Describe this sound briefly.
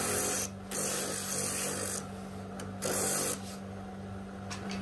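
Small electric bench motor running an abrasive wheel on its spindle, sanding a wooden spoon. A steady motor hum sits under a harsh rasping hiss that breaks off briefly many times as the wood is lifted from the wheel and pressed back on.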